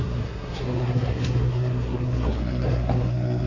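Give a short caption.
Steady low engine drone from the fishing boat's machinery, with a few light clicks.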